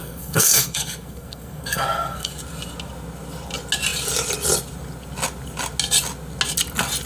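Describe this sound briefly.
Eating at a table: chopsticks and a soup bowl clink and knock again and again, with slurps as soup is drunk straight from the tipped-up bowl.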